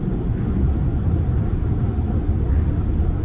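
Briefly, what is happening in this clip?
A steady low rumble of background noise with no events standing out.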